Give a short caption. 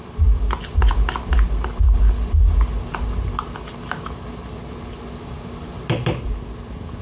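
A spoon clicking and knocking against a cooking pot as tomato paste is scraped off into it.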